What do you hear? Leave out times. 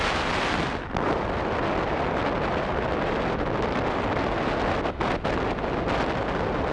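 Steady rushing of airflow buffeting the microphone of a camera worn by a paraglider pilot in flight.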